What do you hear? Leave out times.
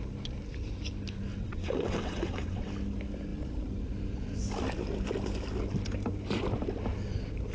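A hooked fish fighting on the line beside a small fishing boat: irregular splashes and water sloshing over a steady low hum.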